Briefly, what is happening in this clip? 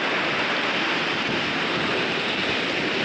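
Surf breaking and washing on a sandy beach, a steady rushing noise, with wind buffeting the microphone.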